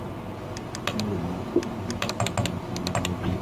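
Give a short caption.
Typing on a computer keyboard: scattered, irregular keystrokes, a few louder than the rest, over a low steady hum.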